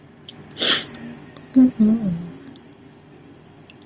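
A short, loud breathy burst about a second in, then a closed-mouth "mm-mm" hum. A few small wet clicks follow near the end as lip gloss is applied with a wand applicator.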